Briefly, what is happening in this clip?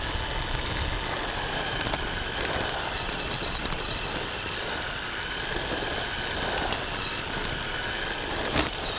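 Onboard sound of an Ansmann SC4 RC short-course truck.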